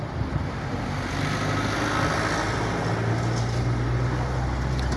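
Steady low engine hum of a motor vehicle running, growing a little louder about one and a half seconds in.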